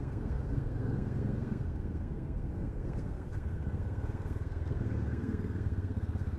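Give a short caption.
Motorcycle engine running while being ridden, heard from the rider's seat, its pitch rising and falling slightly with the throttle.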